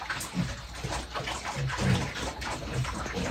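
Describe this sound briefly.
Pigs grunting and feeding: a continuous mass of small chomping clicks.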